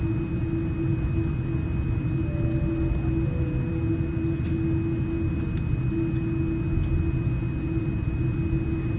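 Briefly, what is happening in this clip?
Cabin noise inside a Boeing 787-9 Dreamliner taxiing: a steady low rumble with an even hum and a thin high whine over it.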